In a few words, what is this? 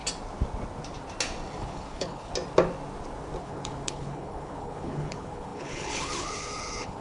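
electric screwdriver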